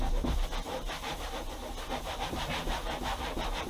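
A paper towel dampened with denatured alcohol rubbed hard over a textured RV wall panel, in rapid, even back-and-forth strokes, several a second, to clean the surface for adhesive tape.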